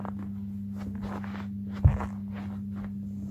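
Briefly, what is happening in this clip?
A foot in a black leather Nike Air Force 1 Low trainer shifting on a carpeted floor.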